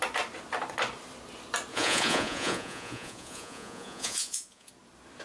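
A folding multi-tool being handled: several short sharp clicks, a brief rustle about one and a half seconds in, and two more clicks past the middle.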